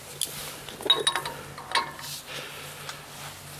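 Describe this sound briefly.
Light metallic clinks of a steel castle nut socket being handled and fitted onto the rear axle's inner spindle nut, a few separate clicks, over a faint steady low hum.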